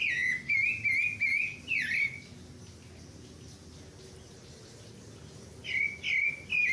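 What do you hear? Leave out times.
Pale-breasted thrush (sabiá-barranqueira) singing four phrases of quick, repeated whistled notes.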